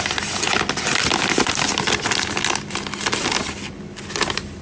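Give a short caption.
A sheet of origami paper crinkling and rustling as it is handled, folded and creased by hand, with many small irregular crackles.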